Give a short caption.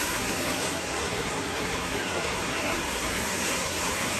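Steady background din in a large hall with RC model trucks and loaders working; no single sound stands out.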